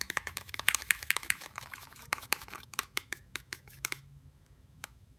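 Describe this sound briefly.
A stirrer working a runny glue-and-water mix in a small clear plastic cup: quick, irregular clicks and sticky ticks of the stirrer against the cup.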